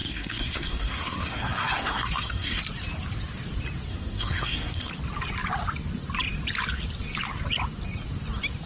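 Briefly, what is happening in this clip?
Shallow water sloshing and splashing irregularly around the legs of a person wading through it barefoot.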